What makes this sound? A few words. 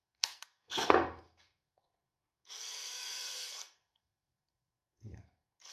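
cordless drill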